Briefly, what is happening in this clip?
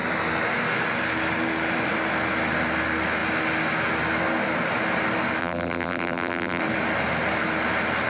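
US Navy LCAC (Landing Craft Air Cushion) hovercraft running at full power as it comes up out of the surf onto the beach: its gas turbines, propellers and lift fans make a loud, steady noise with a few steady low hums in it.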